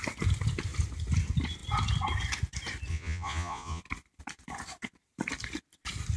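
Runners' footsteps slapping on a brick path and their heavy breathing as they pass close by. The sound cuts out briefly several times in the second half.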